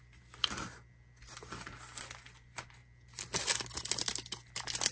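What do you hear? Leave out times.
Panini NBA Hoops trading-card pack wrapper being torn open and crinkled in two long stretches of crackling.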